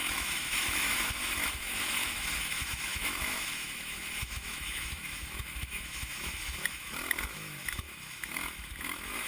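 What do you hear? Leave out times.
Off-road dirt bike engine running hard at speed, its pitch and level swelling and easing with the throttle, with wind buffeting and bumps on the on-board camera's microphone.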